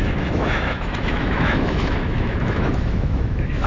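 Wind buffeting the microphone on a fast mountain bike descent, a steady low rumble with tyre noise from the hard-packed dirt trail underneath.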